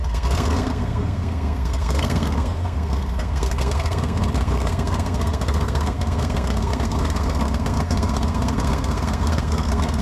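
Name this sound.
truck engine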